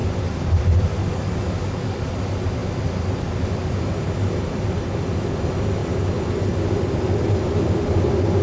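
Airbus A320 full flight simulator's cockpit sound of the landing gear extending: a thump about half a second in, then a steady low rumble of airflow that grows louder toward the end as the gear comes down.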